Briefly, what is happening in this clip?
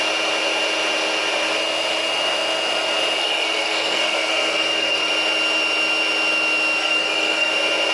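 Kobalt 24V brushless cordless belt sander running steadily with a whine while a slice of red cedar is held against its moving belt, the wood rubbing on the abrasive.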